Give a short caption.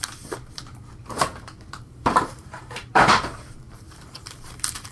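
Plastic shrink-wrap being torn off a trading-card box and crumpled, with the crinkling of foil card packs handled, in short separate bursts with a few sharp clicks in between.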